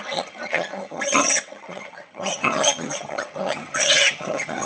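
Ten-day-old piglets grunting and squealing in short, irregular bursts while being caught and injected with iron.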